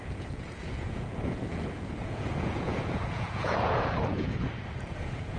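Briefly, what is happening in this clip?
Wind buffeting the microphone in a steady, heavy rumble.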